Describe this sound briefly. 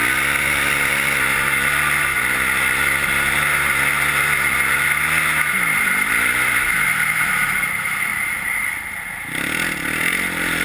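Yamaha WR450F single-cylinder four-stroke enduro engine with an Akrapovič exhaust, ridden hard: the revs repeatedly climb and fall through the gears.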